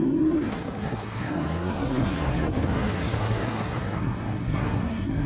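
Motocross bike engine running hard under throttle, its pitch shifting as the rider works the throttle and gears; it eases briefly about a second in, then pulls again.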